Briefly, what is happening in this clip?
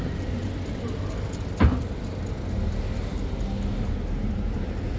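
City street ambience with a steady low hum.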